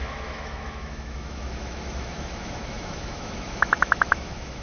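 Truck engine sound running with a steady low rumble, and a quick run of six short high beeps about four seconds in.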